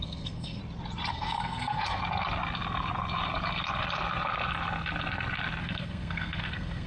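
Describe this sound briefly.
Dr Pepper poured from a plastic bottle into a metal cup over ice.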